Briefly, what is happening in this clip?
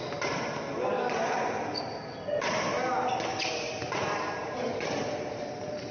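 Badminton rackets striking a shuttlecock in a fast drive-and-smash rally.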